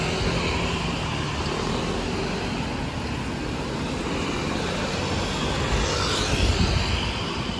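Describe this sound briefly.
Road traffic at a junction.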